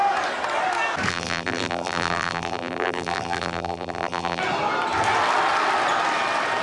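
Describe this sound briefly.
Live basketball game sound in a gym: a basketball dribbling on the hardwood court, over steady crowd chatter and voices in the hall.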